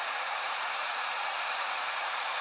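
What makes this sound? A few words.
heat gun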